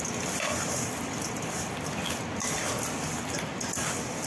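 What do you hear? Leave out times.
Zucchini sticks tossed in a stainless steel bowl.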